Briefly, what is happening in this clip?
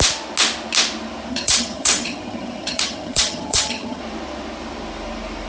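Picosecond laser handpiece firing pulses against facial skin.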